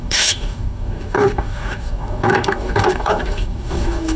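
A hand trowel scrapes once briefly across wet concrete, then is dipped in a bucket of water: a few short knocks, splashes and drips as it is wetted.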